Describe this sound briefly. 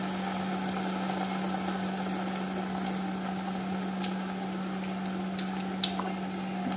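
Batter-coated chilli bajji fritters deep-frying in hot oil in a steel kadai: a steady bubbling sizzle with a few sharp clicks.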